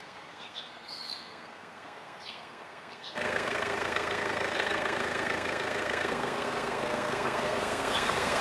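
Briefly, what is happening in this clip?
A car driving on a wet road, heard from inside, with a steady engine and road hum.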